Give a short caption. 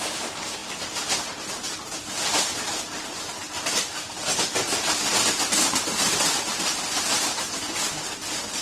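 Six-week-old Greater Swiss Mountain Dog puppies playing, making small low grunting and cooing sounds over a steady rustle and crinkle of paper, bedding and plastic tarp under their paws.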